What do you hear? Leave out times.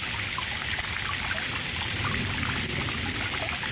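Water running down an aluminum link rain chain, trickling and splashing with many small drips off the links.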